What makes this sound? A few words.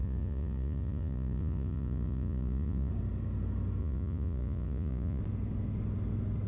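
motorcycle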